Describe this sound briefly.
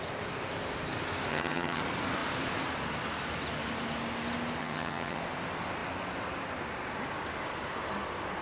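The four CFM56 turbofans of an Airbus A340-300 running at taxi thrust as the airliner rolls along the taxiway.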